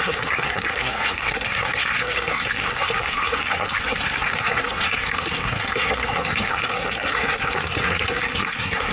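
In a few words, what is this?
stream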